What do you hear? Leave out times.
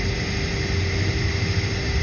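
TIG welding arc burning at low current, about 55 amps, on a stainless steel pipe root pass: a steady soft hiss with a faint steady hum.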